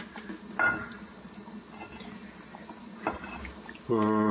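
A plastic serving spoon knocking and scraping in a nonstick pan while ladling chicken pieces in thick spinach gravy: one sharp knock about a second in and a softer one a little after three seconds. Near the end a man's voice gives a short steady hum.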